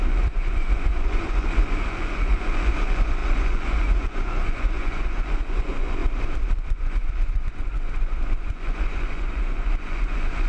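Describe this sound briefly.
Wind rushing over a helmet-mounted camera's microphone, with a mountain bike's knobby tyres rolling over a loose dirt trail: a steady, loud rumble and rush.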